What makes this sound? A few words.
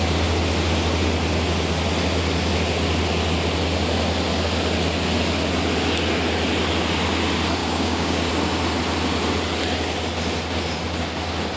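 motorboat engine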